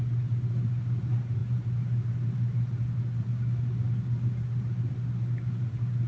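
A steady low hum with a rumble beneath it, even throughout.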